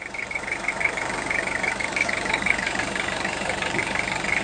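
Toyota 5L four-cylinder diesel engine idling, heard from just above the open engine bay: a steady, fast diesel clatter that grows a little louder over the first second. It is an even idle, which the seller calls very smooth-running.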